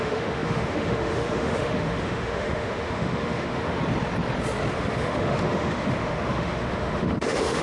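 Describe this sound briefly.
Steady engine drone mixed with wind noise on the microphone and the wash of harbour water.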